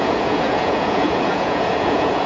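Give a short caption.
A Shin-Keisei 200 series electric train with nose-suspended traction motors, heard from the driver's cab while running at speed. The steady running noise of wheels on rails and motors is overlaid with a faint, steady hum.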